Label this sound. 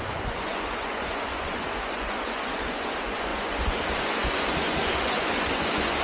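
stream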